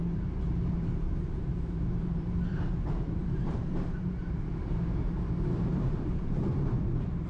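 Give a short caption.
Toronto Rocket subway train heard from inside the car as it runs through the tunnel, a steady low rumble of wheels and running gear.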